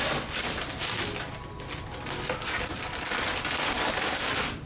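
Rustling and crinkling of clothing and its packaging being handled and unfolded, with scattered small clicks.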